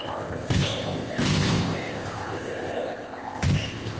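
Ball-game sounds: a ball being struck, with three loud sudden hits, the first just under a second in, the next about one and a half seconds in and the last near the end, and players' voices in between.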